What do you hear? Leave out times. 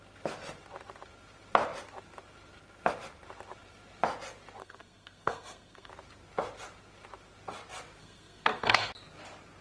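Knife slicing a rolled log of layered dough into pieces on a wooden cutting board.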